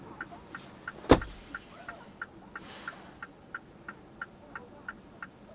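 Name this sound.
flasher relay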